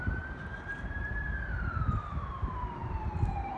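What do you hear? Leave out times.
Emergency vehicle siren in a wail pattern.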